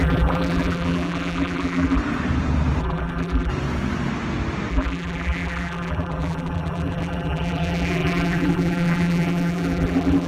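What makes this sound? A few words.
engine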